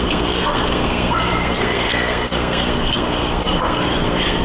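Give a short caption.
Nuthatches calling: a scattered string of short, very high chips.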